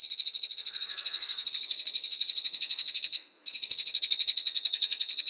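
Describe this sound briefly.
Caged songbird singing loud, rapid, high-pitched trills: two long trills almost back to back, a few short chirps.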